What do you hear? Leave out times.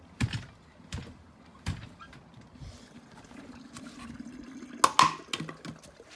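A handful of sharp knocks and thuds at irregular intervals.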